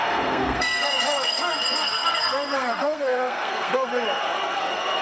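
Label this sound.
ring bell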